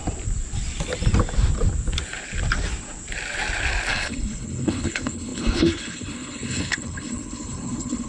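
Sounds of casting from a fishing boat. A baitcasting reel's spool whirs for about a second as a cast goes out. A low, uneven rumble runs underneath, with a few clicks, and a single sharp knock a couple of seconds after the cast is the loudest sound.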